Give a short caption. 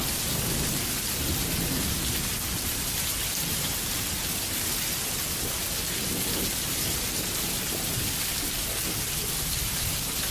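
Steady rain hissing, with thunder rumbling underneath.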